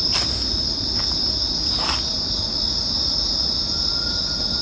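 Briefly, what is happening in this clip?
Crickets chirping in a steady, high-pitched chorus.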